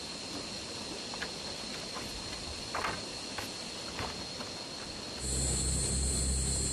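A steady, high insect drone with a few light taps and rustles from cord being worked around bamboo poles. About five and a half seconds in, it changes abruptly to a louder, higher insect buzz over a low rumble.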